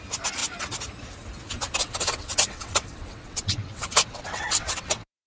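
Two metal forks scraping and clicking against a stainless-steel bowl as they pull boiled chicken apart into small pieces: irregular light clicks and scrapes. The sound cuts off suddenly near the end.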